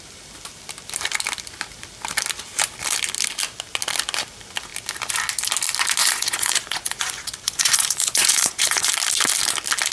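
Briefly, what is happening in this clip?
Clear cellophane wrapper crinkling and tearing as it is peeled off a small cardboard gum-pack prank toy.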